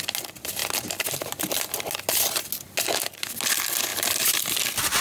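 Kraft paper gift bag rustling and crinkling in irregular crackles as hands handle and open it.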